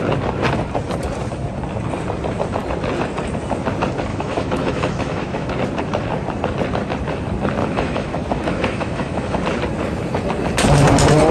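Footsteps and the hum of an airport terminal concourse. About ten and a half seconds in, a louder rumble starts and lasts a couple of seconds as a moving walkway is ridden.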